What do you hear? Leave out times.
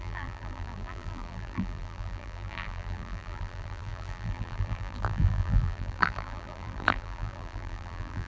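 Bricks knocking together as they are handled and set down.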